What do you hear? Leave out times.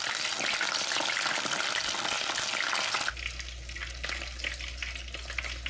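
Batter-coated chicken wings deep-frying in a pot of hot oil.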